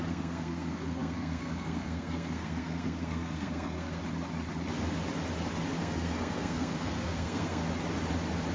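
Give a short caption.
Plastic film pre-washer running: a steady machine hum with rushing, splashing water in its washing tank.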